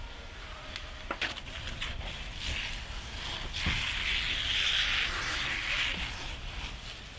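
Fire hose spraying water into a burning straw shed: a hiss that swells from a few seconds in, is loudest in the middle and fades near the end, over a steady low rumble, with a few sharp cracks about a second in.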